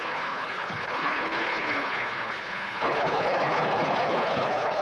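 A vehicle engine running with its pitch rising and falling. About three seconds in, a sudden louder rush of noise breaks in and carries on.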